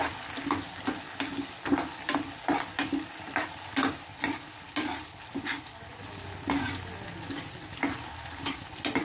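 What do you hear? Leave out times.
Steel ladle stirring potatoes, peas and masala paste in hot oil in a kadhai, clinking and scraping against the pan over a steady frying sizzle.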